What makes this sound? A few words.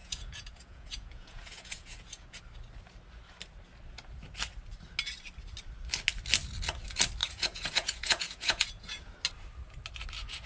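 paint scraper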